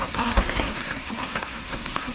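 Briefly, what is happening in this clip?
Mountain bike rolling down a wet, muddy dirt trail.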